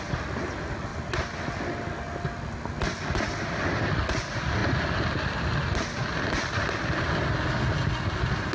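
Aerial firework shells bursting overhead: a string of sharp bangs at irregular intervals, roughly one a second and some in quick pairs, over a steady low rumble.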